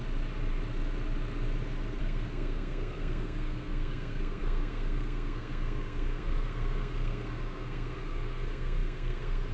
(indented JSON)
{
  "title": "hoscheid, geisseck, tractor on the street",
  "date": "2011-06-05 19:15:00",
  "description": "A short drive with a typical agriculture tractor of the region driving on the street.\nHoscheid, Geisseck, Traktor auf der Straße\nEine kurze Fahrt auf der Straße mit einem typischen landwirtschaftlichen Traktor aus der Region.\nHoscheid, Geisseck, tracteur sur la route\nUn petit tour sur la route avec un tracteur typique de l’agriculture de la région.\nProjekt - Klangraum Our - topographic field recordings, sound objects and social ambiences",
  "latitude": "49.95",
  "longitude": "6.08",
  "altitude": "490",
  "timezone": "Europe/Luxembourg"
}